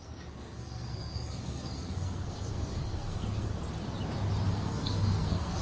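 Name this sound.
outdoor ambience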